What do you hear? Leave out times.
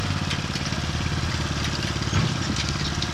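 An engine running steadily at an even, low pitch, with scattered light clicks and clatter over it.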